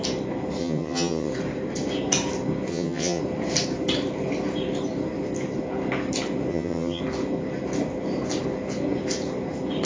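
Close-miked chewing of rice and curry: irregular wet mouth clicks and lip smacks, with fingers squishing rice on the plate, over a steady low hum.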